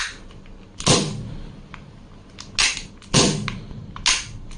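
Umarex Beretta M9A3 CO2 blowback air pistol dry-fired without BBs, about six sharp single shots at uneven intervals, the slide cycling with each one; the strong report shows good CO2 pressure.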